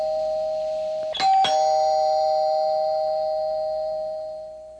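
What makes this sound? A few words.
doorbell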